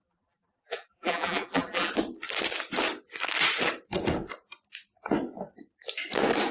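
Fluffy slime being squeezed, folded and stretched by hand: an irregular run of squishing, crackling sounds that starts about half a second in, eases off briefly a little past the middle and then comes back.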